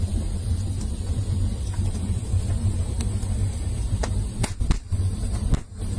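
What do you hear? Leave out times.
Split firewood burning: a steady low rumble of flames with sharp crackling pops scattered through.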